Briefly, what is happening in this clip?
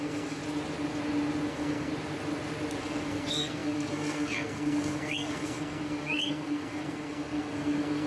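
Alexandrine parakeets giving short, sharp squawks now and then, a dozen or so scattered calls that sweep quickly in pitch.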